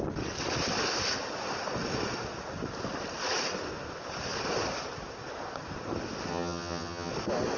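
Water rushing along a J/33 sailboat's hull under sail in gusty wind, with wind buffeting the microphone. The rush swells twice, about a second in and again about three and a half seconds in.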